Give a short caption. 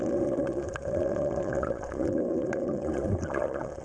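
Underwater sound picked up by a camera below the surface: a steady droning hum with a fluctuating rumble beneath it and scattered faint clicks.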